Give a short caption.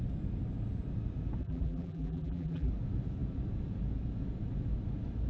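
Steady cabin noise inside a Boeing 737-800 in flight: the deep, even roar of airflow and its CFM56 turbofan engines, with faint thin high whines that slowly creep up in pitch.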